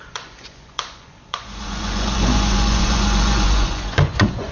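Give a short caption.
A few scattered clicks and knocks.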